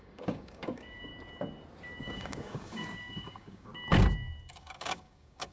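Interior warning chime of a Subaru Impreza WRX STi sounding in repeated even pulses, under a second each. A heavy car-door thunk comes about four seconds in, and the chime stops soon after. Then come a few clicks as the key is turned to the on position and the dash warning lights come on.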